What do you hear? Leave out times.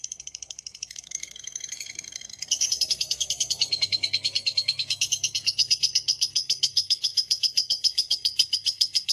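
Fischer's lovebird singing one long, rapid, high chattering trill without a pause for breath. This is the 'ngekek panjang' long chatter that marks a 'konslet' lovebird.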